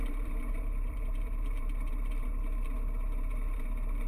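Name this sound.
vehicle engine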